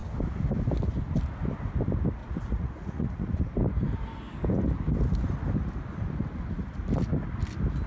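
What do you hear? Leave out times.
Wind buffeting the microphone.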